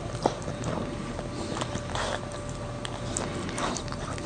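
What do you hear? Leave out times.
Maltese mother dog licking her newborn puppy clean, irregular wet licks and mouth smacks, over a faint steady hum.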